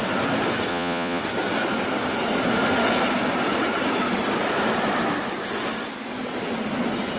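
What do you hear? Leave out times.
Intermodal freight train of pocket wagons carrying lorry trailers rolling past at close range with a steady rumble and clatter of wheels on rail.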